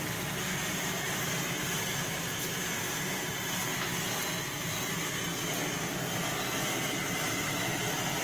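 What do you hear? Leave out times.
Gas-fired blowtorch burner running with a steady, unbroken roar, its flame singeing the hair off a slaughtered goat carcass.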